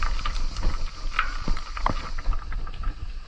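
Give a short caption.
Riding a bicycle: steady rumble of tyres and wind on the microphone, with frequent small knocks and rattles from bumps in the road.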